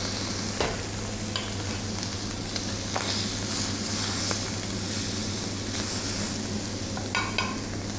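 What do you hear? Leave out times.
Ptarmigan breasts sizzling steadily in a very hot frying pan, searing to seal them. Metal tongs click against the pan a few times.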